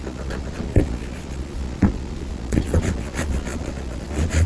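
Coloured pencil scratching faintly on watercolour paper in short sketching strokes, with a couple of slightly sharper ticks about one and two seconds in.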